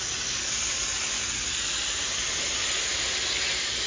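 Steady hiss of a hand-held hose spray wand jetting water onto a car's radiator and the pavement below. It cuts off suddenly near the end.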